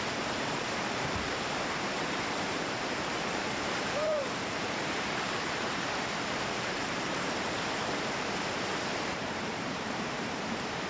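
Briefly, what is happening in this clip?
Whitewater rapids and a ledge drop on a rain-swollen creek, rushing steadily and loudly.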